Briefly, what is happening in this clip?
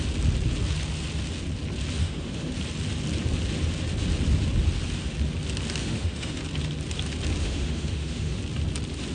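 Very heavy rain pouring down in a steady, dense hiss, with a low rumble underneath.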